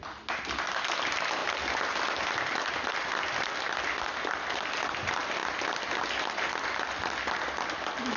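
Audience applauding: dense clapping that starts about half a second in and dies away near the end.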